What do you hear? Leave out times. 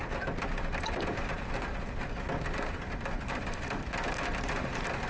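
Steady rain-like noise.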